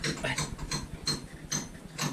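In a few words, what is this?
clicking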